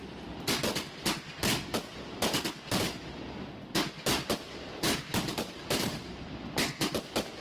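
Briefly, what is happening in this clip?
Fireworks going off in a rapid barrage.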